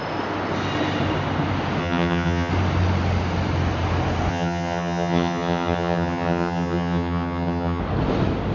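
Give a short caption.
Queensland Rail electric suburban train moving slowly through the station.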